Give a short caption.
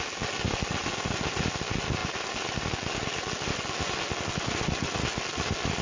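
Category 1 ground firework burning on the pavement.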